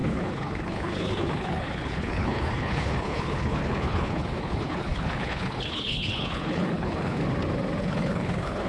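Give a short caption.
Go-kart driving at speed, its engine and running noise steady and loud throughout, with brief high-pitched squeals a few times.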